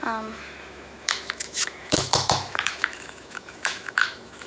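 Sticky slime being pulled out of its plastic tub by hand, giving a run of sharp clicks and crackles, loudest about two seconds in.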